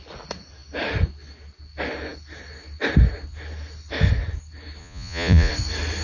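Soft, short rustling thuds about once a second: footsteps through grass and low undergrowth, heard close to a handheld phone.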